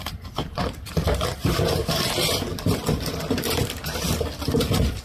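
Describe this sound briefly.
Plastic-sleeved cross-stitch chart packets and their packaging rustling and crinkling as they are handled and sorted.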